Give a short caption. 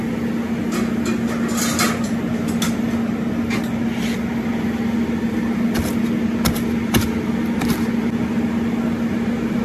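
Steady hum of commercial pizza-kitchen machinery.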